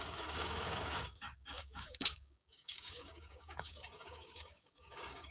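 Hand-working a gold-braided leather sandal with an awl and thread: a high scratchy rasp drawn out in several stretches, with scattered small clicks and one sharp click a little over two seconds in.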